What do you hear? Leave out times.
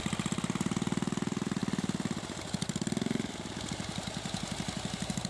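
Fiat 480 tractor's three-cylinder diesel engine running under a heavy load, towing an overloaded trailer of straw.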